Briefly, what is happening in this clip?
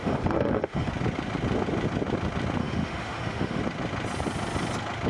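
Case IH Farmall 95 tractor's diesel engine idling steadily.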